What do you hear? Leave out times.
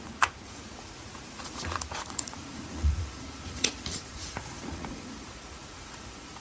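Scattered faint clicks and light taps of small tools and watch parts being handled during work on a mechanical chronograph movement.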